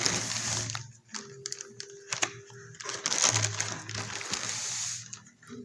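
Dog sniffing in short noisy bursts while nosing around for a snack, with scattered clicks and rustles between the sniffs.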